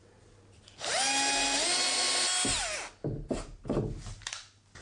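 Bosch cordless drill drilling a pilot hole into plywood: the motor whines for nearly two seconds, stepping up in pitch partway through, then winds down and stops. A few sharp knocks follow.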